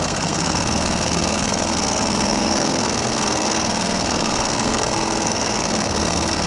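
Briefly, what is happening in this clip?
Consew industrial sewing machine running steadily as it stitches a zipper tail onto boat canvas.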